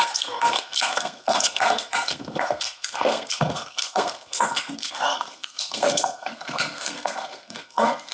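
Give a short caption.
Wooden chopsticks and spoons clinking and scraping against stainless steel bowls while people eat bibimbap, with chewing heard between. The taps are irregular.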